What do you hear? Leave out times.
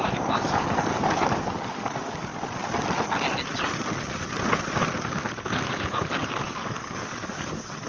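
Strong, gusty wind rushing and buffeting the microphone, with wind-driven waves washing on choppy water.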